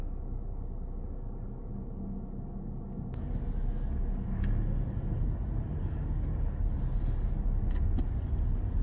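Car engine idling, heard from inside the cabin while the car waits at a red light. About two and a half seconds in, engine and road noise rise as the car moves off, with a few light clicks.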